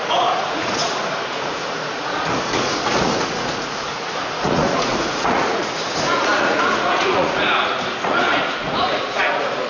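Boxing gloves thudding as punches land in sparring: a series of sharp thumps, the loudest about five seconds in, over voices in the gym.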